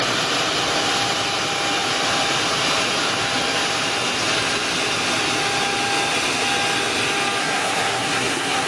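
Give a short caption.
JR Freight EF210 electric locomotive moving off slowly with a freight train, a steady mechanical rumble under a faint whine from its inverter and traction motors.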